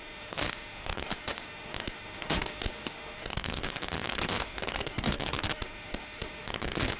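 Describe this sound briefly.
Static hiss from an analog FPV video link's audio channel with a faint steady hum, broken by many sudden crackles and bursts of interference.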